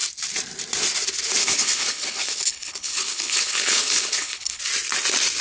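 Plastic bubble-wrap pouch crinkling and crackling as a wristwatch is worked out of it by hand, with the loudest crackles a little after five and a half seconds in.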